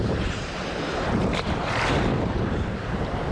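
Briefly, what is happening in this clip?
Wind buffeting the microphone over choppy water.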